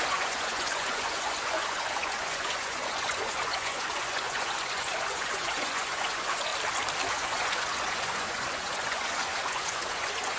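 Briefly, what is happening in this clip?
A gentle stream running steadily, its water trickling and babbling over rocks in an even, unbroken wash.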